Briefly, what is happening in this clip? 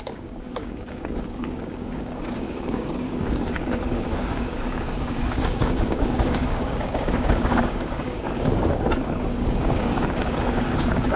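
Canyon Spectral AL 6.0 mountain bike riding down a dirt trail, picked up by a chest-mounted camera: steady tyre noise over dirt and stones with many small rattles and knocks from the bike.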